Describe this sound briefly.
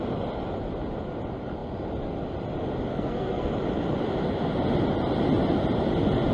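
Surf breaking and washing over a flat rock ledge, with wind on the microphone.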